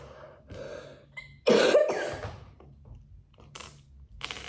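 A young boy coughing into his hand: a few softer coughs, then one loud cough about two seconds in.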